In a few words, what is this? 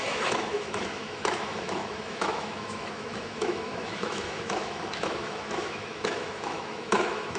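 pommel horse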